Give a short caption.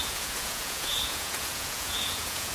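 Steady gentle rain, an even hiss.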